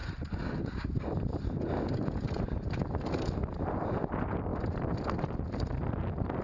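Wind buffeting a helmet camera's microphone as a downhill mountain bike runs fast over a rough dirt track, its tyres and frame rattling and knocking over the bumps.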